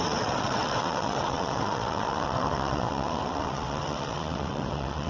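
Steady rain with car tyres hissing on the wet street, a continuous even hiss.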